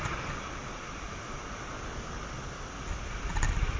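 Wind buffeting the microphone of a parasailer's camera in flight under the canopy: a steady rush of wind noise that grows gustier and louder near the end.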